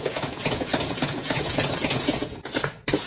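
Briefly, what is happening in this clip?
Spoon beating butter, sugar and eggs in a plastic bowl by hand for cake batter: a rapid run of clicks and scrapes against the bowl.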